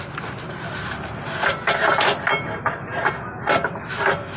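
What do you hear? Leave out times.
Metal clinks and knocks as a clutch disc and pressure plate are shifted and seated by hand against a flywheel, some of them ringing briefly.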